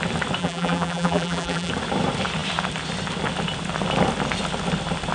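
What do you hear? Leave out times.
Spicy skate stew (hongeo jjigae) bubbling at a steady rolling boil in a stainless steel pot, with many small pops of bursting bubbles.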